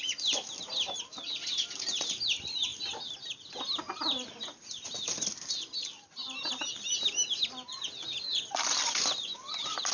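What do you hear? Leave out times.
A flock of chickens, with an occasional cluck and a constant busy high-pitched chirping throughout.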